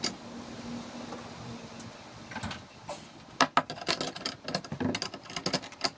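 A spanner working the bolts on a steel hitch bracket: a few separate metal clinks, then a quick run of metallic clicks and rattles from about three and a half seconds in.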